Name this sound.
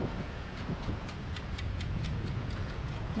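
sand scoop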